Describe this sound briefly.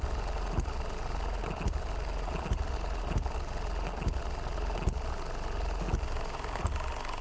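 Working model single-cylinder four-stroke hit-and-miss petrol engine ticking over, with a regular beat of sharp knocks. It fires with a pop only about every fifth or sixth cycle and freewheels on its flywheels without fuel in between, as a hit-and-miss engine does.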